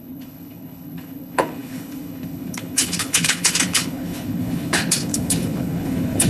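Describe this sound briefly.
Sharp metallic clicks and clacks of a pistol being handled at a shooting bench.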